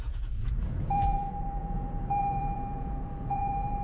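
The 2024 Toyota 4Runner's 4.0 L V6 starting and settling into a low idle, heard from inside the cabin. From about a second in, a dashboard warning chime sounds a steady tone that repeats about every second and a quarter.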